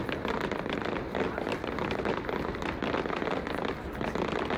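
Fireworks display: a dense, unbroken run of bangs and crackling from aerial shells bursting in quick succession.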